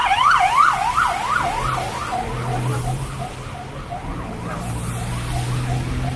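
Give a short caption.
Emergency vehicle siren on a fast yelp.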